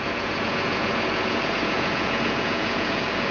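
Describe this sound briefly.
Truck engine running steadily.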